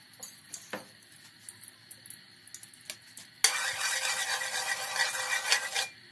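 Metal spatula scraping and stirring across the bottom of an aluminium wok with a little oil in it, a loud rasping for about two and a half seconds that starts about halfway through and stops abruptly.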